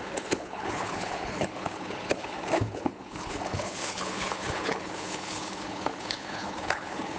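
Cardboard box flaps being opened and plastic bubble-wrap packaging rustling and crackling as it is handled and pulled out, with many sharp clicks.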